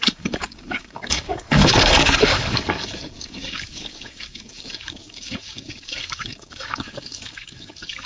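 Water splashing about two seconds in, then faint water hiss and trickling as a hydrofoil board skims across calm lake water.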